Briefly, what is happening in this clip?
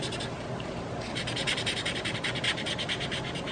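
Sakura brush pen scrubbing quickly back and forth on sketch paper as it fills in a solid black area, in three runs of rapid strokes with short pauses between.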